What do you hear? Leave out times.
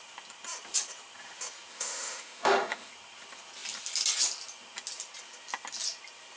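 Objects being handled on a tabletop.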